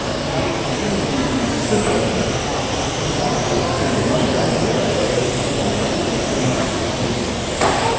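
1/12th-scale LMP12 electric RC race cars with 10.5-turn brushless motors lapping a carpet track, their faint high-pitched motor whines rising and falling as they accelerate and brake, over a steady murmur of voices in a reverberant hall.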